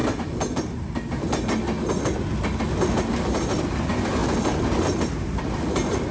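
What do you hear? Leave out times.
Passenger train passing close at speed. A diesel locomotive's heavy rumble comes first.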